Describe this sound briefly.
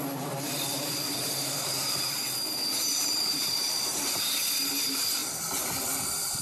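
Diesel multiple-unit passenger train passing close by at slow speed, its steel wheels squealing on the rails in high, steady tones that shift pitch and come and go. Under the squeal are the hum of the diesel railcars' engines and the rumble and clack of the wheels on the track.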